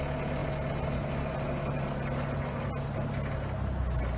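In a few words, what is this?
forklift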